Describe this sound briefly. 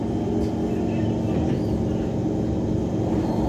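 An elevated metro train running, heard from inside the carriage: a steady rumble with a hum of held tones that shift now and then.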